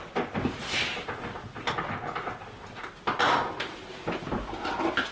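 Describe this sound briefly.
Metal bench-mount parts and hardware clunking and clicking as they are handled and set on a workbench: a handful of sharp knocks.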